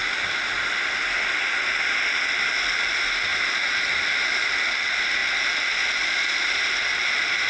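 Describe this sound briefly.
Steady, loud underwater hiss from a GoPro in its waterproof housing, mounted on a scallop dredge being towed along the seabed. Water rushes past the moving gear, with a few faint steady tones running through it.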